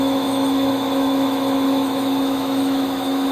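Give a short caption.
DEC RA81 hard disk drive running with a steady hum and whine.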